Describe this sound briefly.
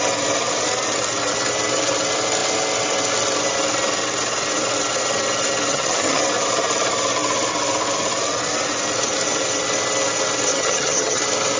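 Small motor-driven milling spindle starting up and running steadily while its rotary cutter cuts the leaves of a seven-leaf clock pinion.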